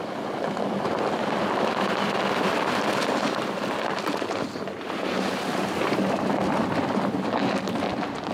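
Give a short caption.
Porsche Cayenne's tyres crunching over loose gravel.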